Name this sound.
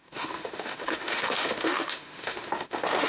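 shopping bag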